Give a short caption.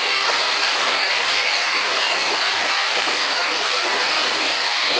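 Shallow creek water flowing steadily over rocks and through a small riffle, a continuous, even sound of running water.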